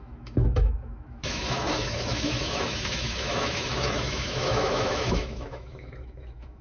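A sharp thump as the plant pot is set down in a stainless steel sink, then a kitchen tap running for about four seconds, water pouring onto the pebble-topped soil of the pot, before it is shut off.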